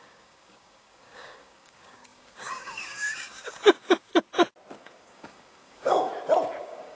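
Cur dog barking at a tree: a quick run of four sharp barks about three and a half seconds in, then two louder barks a couple of seconds later. This is a treeing dog's bark, the sign that it has a squirrel up the tree.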